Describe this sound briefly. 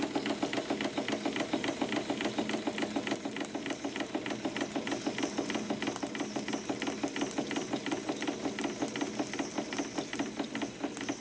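Märklin 4159 live steam engine running under steam: a rapid, even clatter of strokes from its cylinders and motion work, with steam hissing.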